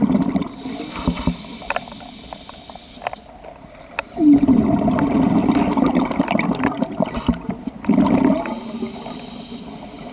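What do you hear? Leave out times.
Scuba diver breathing underwater through a regulator: a hiss on each inhale.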